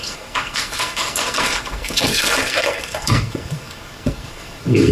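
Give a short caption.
Soapy water sloshing and splashing in a plastic basin as a PET bottle is washed in it, with irregular splashes and light knocks of the bottle.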